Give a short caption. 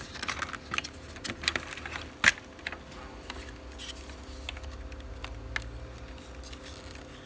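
Parts of a replica pulse rifle clicking and knocking as they are handled and worked apart by hand.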